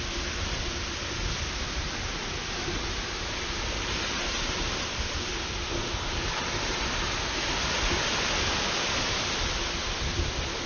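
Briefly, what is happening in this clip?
Lake Michigan waves breaking and washing up on a sandy shore.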